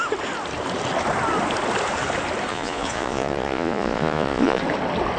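Steady rush and slosh of fast-moving river water right around a camera held at the water's surface, as a swimmer floats feet-first through the current.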